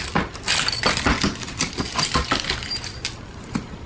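Pieces of costume jewelry clinking and clicking against each other as they are sorted by hand: a quick run of small metal clicks in the first couple of seconds, thinning to a few scattered ones after.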